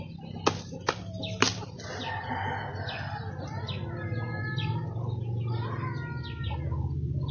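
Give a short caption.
Black hens and a rooster clucking as they feed on leafy greens.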